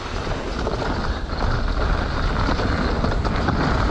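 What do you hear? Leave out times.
Wind rushing over the camera microphone and tyres crunching on loose gravel as a mountain bike descends a rough forest track at speed, with the rattle and knock of the bike over stones.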